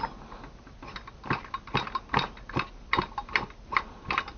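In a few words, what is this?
flywheel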